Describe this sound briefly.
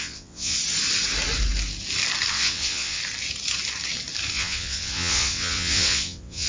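Hands scooping and squeezing a heap of dry soap crumbs mixed with metallic foil tinsel and confetti, giving a continuous high crackling and crunching. It breaks off briefly a few times as the hands let go and dig in again.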